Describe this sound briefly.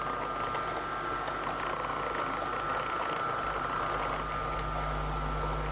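Model train running past: the locomotive's electric motor whirs steadily and the wheels of the locomotive and its wagons run along the rails.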